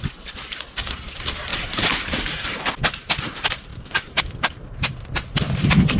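Irregular sharp clicks and knocks, a dozen or more, with a louder crack about one and a half seconds in and a dull thump near the end.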